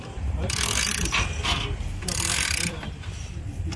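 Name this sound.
ratchet wrench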